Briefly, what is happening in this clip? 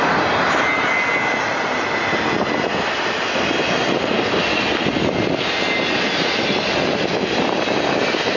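Double-stack intermodal container cars of a freight train rolling past at close range, with the steady noise and clatter of steel wheels running on the rails.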